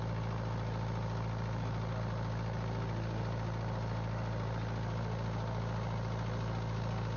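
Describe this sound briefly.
Engine running at a steady idle: a low, unchanging drone with a faint higher tone over it.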